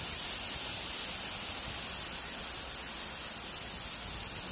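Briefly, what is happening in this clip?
Heavy rain pouring down with a steady hiss, in three separate recordings that cut from one to the next.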